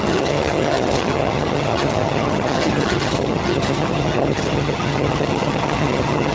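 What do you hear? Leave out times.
Passenger train running along the track, its wheels clicking steadily over the rail joints over a constant rumbling rush of rolling noise.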